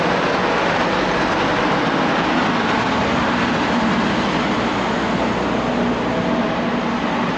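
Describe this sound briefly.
A vehicle running.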